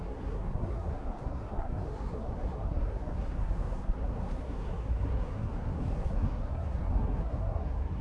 Plaza Humbolt
por Cristian Verna